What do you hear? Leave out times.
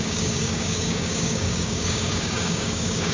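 Mr. Hobby PS-290 airbrush spraying urethane clear coat: a steady hiss of air and paint, rising and falling a little as the trigger is worked, over a steady low hum.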